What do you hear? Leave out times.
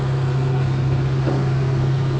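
Excavator's diesel engine running steadily at a constant speed, heard from inside the cab as an even low drone with a strong, unwavering hum.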